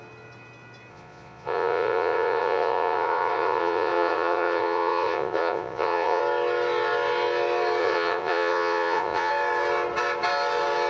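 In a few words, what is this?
train horn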